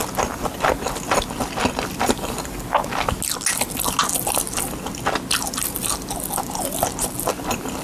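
Close-miked chewing of a mouthful of Spam kimchi fried rice: a steady run of moist clicks and crunches, with a few louder ones about two and a half to three and a half seconds in.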